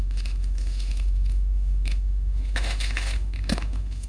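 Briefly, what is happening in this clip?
Footsteps on stone paving over a steady low rumble of wind buffeting the microphone, with a few short knocks.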